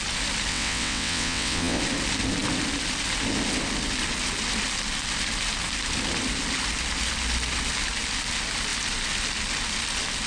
wien x - columbusplatz
wien x: brunnen am columbusplatz
Vienna, Austria, 29 September 2014, 10:41